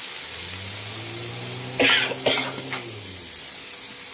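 Spiced okra and tomatoes sizzling in cow ghee in a hot pan, a steady hiss. About two seconds in, a person clears their throat and coughs twice in quick succession.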